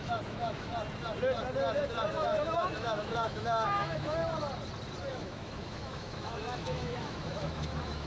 Floor, Media House, Park St, Park Street area, Kolkata, West Bengal, Inde - Calcutta - Park-Street
Calcutta - Park-Street
Park Street a une petite particularité. Elle est en sens unique mais celui-ci change au cours de la journée.
Ambiance de rue.
West Bengal, India